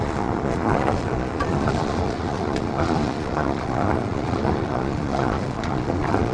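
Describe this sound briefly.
Steam traction engine running with a steady mechanical clatter, with occasional sharp knocks and clunks as the fire is checked and firewood is handled at the firebox.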